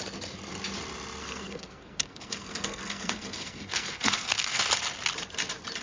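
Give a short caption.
Loose coated metal grommets and washers clinking and rattling as a hand scoops and sifts them in a plastic bin, with several louder rushes of clatter.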